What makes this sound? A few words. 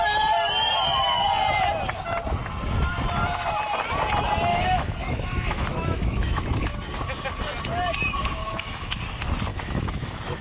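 crowd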